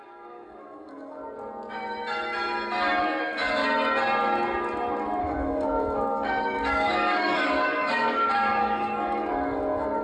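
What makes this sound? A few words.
church bell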